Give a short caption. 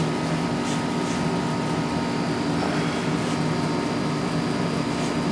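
Steady mechanical hum of room machinery, a constant low drone with a few faint ticks scattered through it.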